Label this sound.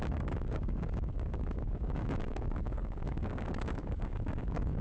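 vehicle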